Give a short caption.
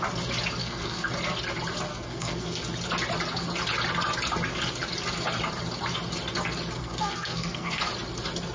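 Kitchen sink faucet running as raw pork chops are rinsed under it, the water splashing over hands and meat into the sink.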